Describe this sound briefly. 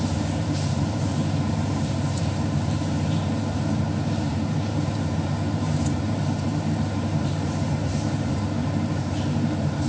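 A steady low machine hum that runs on unchanged, with a few faint light ticks over it.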